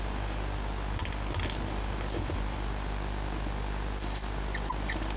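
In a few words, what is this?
owl chick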